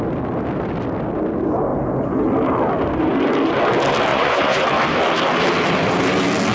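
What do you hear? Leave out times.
Jet noise from an F-35B Lightning II's single F135 turbofan engine.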